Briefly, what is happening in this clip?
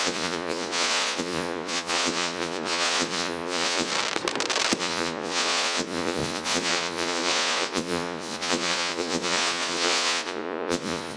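A 112-shot compound firework cake of 20 and 30 mm tubes.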